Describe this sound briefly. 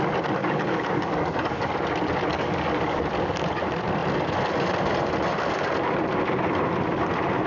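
Automatic car wash spraying water and soap onto a car, heard from inside the cabin as a loud, steady rush like heavy rain on the roof and windows.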